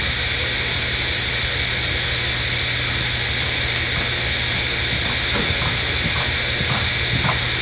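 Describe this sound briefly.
A reining horse loping on soft arena dirt.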